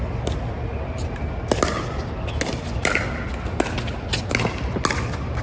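Pickleball rally: paddles striking the hard plastic ball, heard as a series of sharp pops spaced roughly a second or so apart.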